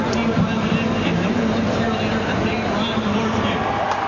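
A man's voice amplified over a public-address system, with the steady noise of a large crowd underneath.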